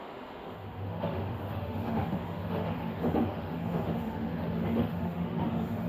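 Diesel railcar of the Nagaragawa Railway: a steady engine hum, then about a second in a louder, rougher sound of the car running, the engine pulling with wheels rumbling on the track.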